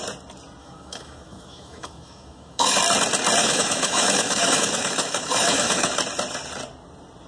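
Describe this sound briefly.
Domestic sewing machine stitching in four runs, each starting suddenly and slowing off, with short pauses between: hemming the single-folded edges of a fabric strip.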